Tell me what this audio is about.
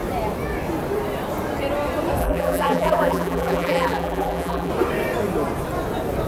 Soundscapes > Urban
People talking portuguese in a crowded mall.
Mall, people, shopping, talk, voices